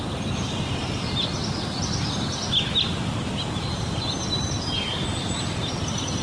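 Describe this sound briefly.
Birds chirping faintly and sparsely over a steady hiss.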